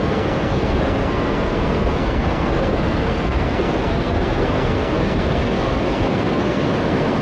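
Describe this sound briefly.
Heavy surf breaking in rough seas.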